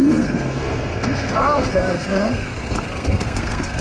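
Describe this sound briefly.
Dirt bike engine ridden on a trail, its pitch rising and falling as the throttle is worked.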